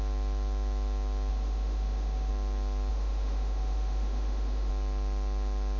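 Steady electrical mains hum with many evenly spaced overtones.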